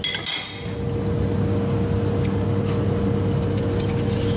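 Steady electric hum under a light hiss with faint crackling, from the hot cast-iron skillet on the induction hob. Two sharp clinks come about half a second in.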